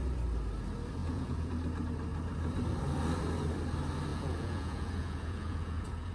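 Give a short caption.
Engine of a tracked rice-hauling carrier running steadily as the machine crawls along.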